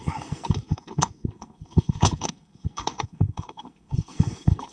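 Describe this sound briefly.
A long run of irregular clicks, taps and knocks, with a few short lulls.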